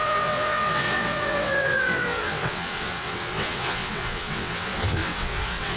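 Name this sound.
rooster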